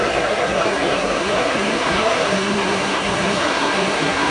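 ALCA 2030 ACT CNC router running steadily: an even whir and hiss with faint steady hum tones and no changes.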